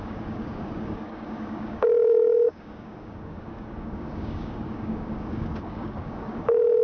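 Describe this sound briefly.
Telephone ringback tone playing through the BMW 740i's hands-free car phone while the call connects.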